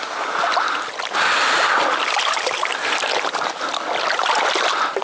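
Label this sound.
wading splashes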